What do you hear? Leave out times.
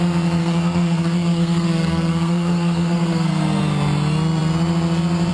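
Multirotor drone's electric motors and propellers giving a steady, loud hum, its pitch dipping and wavering briefly a few times as the throttle changes.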